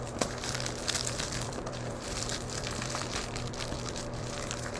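Aluminum foil crinkling and crackling faintly as hands fold it and press its creases, in irregular small crackles and ticks.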